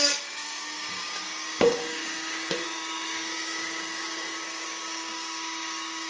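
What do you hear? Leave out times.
Black+Decker RT18KA rotary tool with a cutting disc cutting through the thin steel wall of a tin can: a loud grinding hiss over the motor's whine, the whine dropping in pitch as the disc bites.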